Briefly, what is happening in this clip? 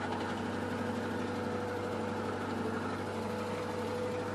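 A motor engine running steadily.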